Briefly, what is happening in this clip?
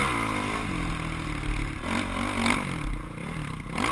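Dirt bike engine revving up and down as the rider works the throttle over the course.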